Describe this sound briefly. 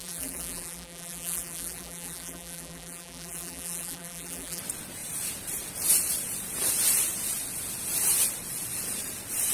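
Nylon hammock fabric rustling and swishing in irregular bursts as a person climbs into the hammock and settles, over a steady hiss.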